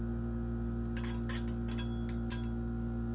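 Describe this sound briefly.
Steady hum of an ice cream roll machine's cold plate running, several tones held together.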